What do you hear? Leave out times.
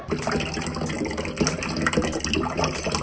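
Water boiling hard in a stainless steel pot.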